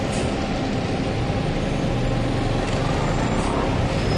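City street traffic: motor vehicles running and passing in a steady wash of engine and road noise.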